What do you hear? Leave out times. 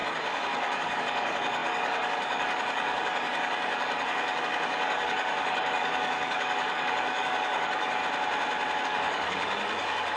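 Old milling machine running under cut: a flat end mill grinding a curve into a metal barrel clamp, giving a steady gear whine over a fast chattering rattle. The whine's pitch bends briefly a few times.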